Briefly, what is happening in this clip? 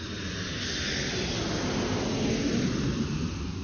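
An airplane flying past.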